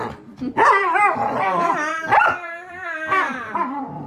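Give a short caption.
English Springer Spaniel making play noises during rough play: a string of growls and barks broken by short pauses.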